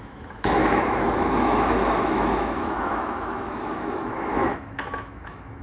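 Handheld butane blowtorch on a gas canister lit with a sharp click about half a second in, its flame hissing steadily for about four seconds before it is shut off; a few small clicks follow.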